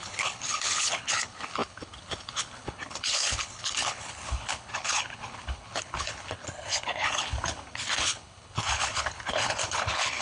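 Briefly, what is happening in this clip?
Paper bills and an envelope being handled as cash is stuffed in: quiet, irregular rustling and crinkling with many small sharp crackles and snaps.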